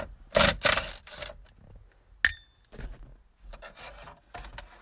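Scraping and rubbing of the factory radio and plastic dash trim as the radio is worked loose from a 1999 Dodge Ram's dashboard, in irregular strokes that are loudest in the first second and a half. One sharp metallic clink rings briefly about two and a half seconds in.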